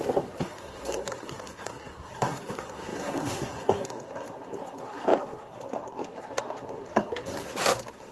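A woven plastic sack rustling and crackling as hands grab and shift it, with irregular sharp cracks scattered through, the loudest about seven and a half seconds in.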